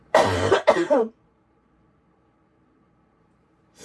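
A woman coughs and clears her throat once, about half a second in, a harsh burst lasting about a second.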